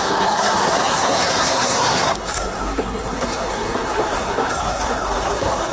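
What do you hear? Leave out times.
ZP 1007 RC crawler truck's electric motor and geared drivetrain running as it crawls over loose rock and gravel, with tyres crunching on stones.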